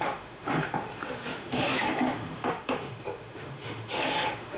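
A metal marking tool clinking and scraping against steel flat bar on a steel bench, in a string of irregular short scratches and sharp clicks, as layout points are scribed through blue marking dye.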